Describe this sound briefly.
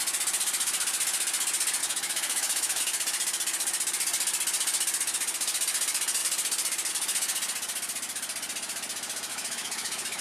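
Engine of a wooden river passenger boat running steadily under way, with a rattle and a strong hiss.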